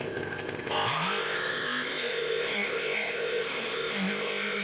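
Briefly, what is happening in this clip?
Chainsaw running quietly.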